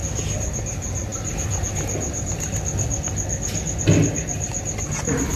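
A cricket chirping steadily in the background, a high, evenly pulsed sound of about five pulses a second. Plastic fish bags are handled over it, with brief rustles and a thump about three and a half seconds in.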